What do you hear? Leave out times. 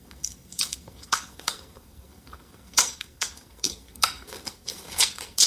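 Close-miked eating of boiled snow crab legs by hand: frequent short, sharp cracks and snaps of crab shell mixed with wet sucking and smacking mouth sounds, with a few longer slurps as meat is sucked from the shells.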